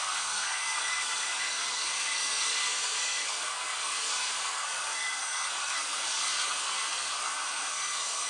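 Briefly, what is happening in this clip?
Handheld hair dryer blowing steadily, a rush of air with a thin steady whine over it.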